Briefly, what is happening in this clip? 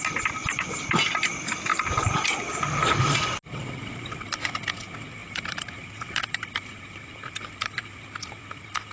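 Workbench handling of small metal parts.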